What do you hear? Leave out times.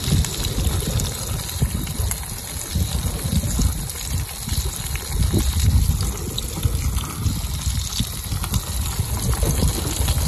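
Watery trickling and bubbling under a low, uneven rumble of wind on the microphone that swells and fades.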